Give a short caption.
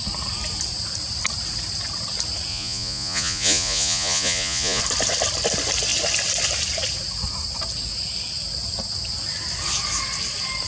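Steady high-pitched insect drone.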